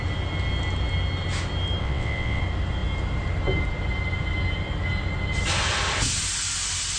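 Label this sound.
semi truck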